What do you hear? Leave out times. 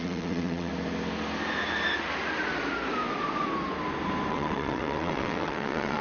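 Transport for Wales Class 158 diesel multiple unit running past along the platform and drawing away, its diesel engines droning steadily.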